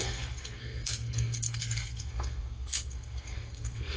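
A beaded necklace being handled and fastened, with two sharp clicks of beads and clasp, about a second and three seconds in, over a faint low hum.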